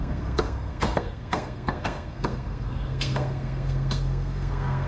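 Butchers' cleavers chopping beef on wooden log chopping blocks: a quick, irregular series of sharp chops about every half second, over a steady low hum.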